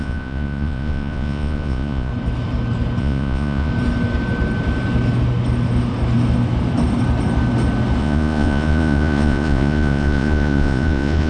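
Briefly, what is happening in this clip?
Freight train of railway tank cars rolling past, its wheels rumbling and clattering steadily on the rails, with a thin steady high squeal from the wheels throughout.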